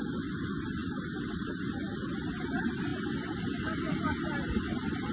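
Steady rushing of a flood-swollen river: fast muddy floodwater pouring over its banks, heard as a continuous low, even rush without breaks.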